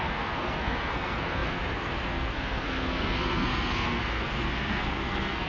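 NJ Transit commuter train approaching the station, a steady rumble blended with road traffic noise from the highway alongside the tracks.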